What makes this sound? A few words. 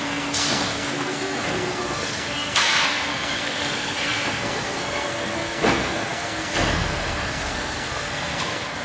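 conveyor machinery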